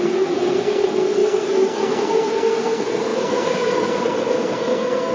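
ET 420 S-Bahn electric train moving along the platform, its traction motors whining in two tones that climb steadily in pitch as it gathers speed, over the rumble of the wheels on the rails.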